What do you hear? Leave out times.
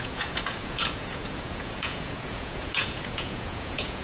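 Irregular light clicks and taps, a dozen or so, of a power feed unit's housing and metal parts knocking together as it is turned and fitted by hand onto a milling machine's knee shaft to line up its mounting holes.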